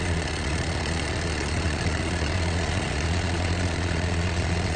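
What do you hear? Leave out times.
Fiat 480 tractor's three-cylinder diesel engine running steadily at a low, even speed.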